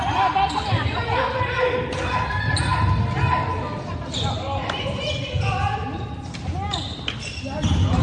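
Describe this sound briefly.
A basketball being dribbled and bounced on a wooden sports-hall floor during play, echoing in the large hall, amid players' and spectators' voices and calls.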